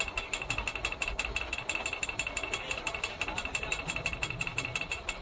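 Fishing boat's machinery running with a steady, rapid mechanical knocking of about eight knocks a second and a high ringing tone pulsing in time, as the net full of fish is hoisted over the deck.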